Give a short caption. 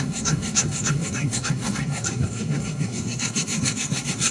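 CPM 3V steel knife blade stroked rapidly back and forth on a wet Shapton 5000-grit ceramic water stone.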